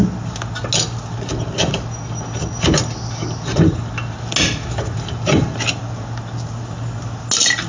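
Light metal clicks and clinks at uneven intervals as a flathead screwdriver pries a rear disc-brake caliper and the caliper and its pads are worked loose by hand. The sharpest click comes about seven and a half seconds in.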